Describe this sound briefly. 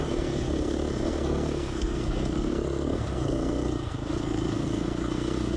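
Dirt bike engine running steadily while riding along a dirt trail.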